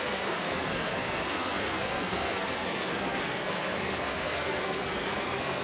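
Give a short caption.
Heavy rain falling steadily, with a faint low hum underneath.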